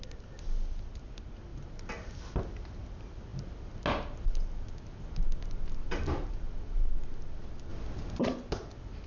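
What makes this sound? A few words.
dog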